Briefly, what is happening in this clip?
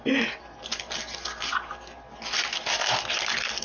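Clear plastic retail bag crinkling as it is handled.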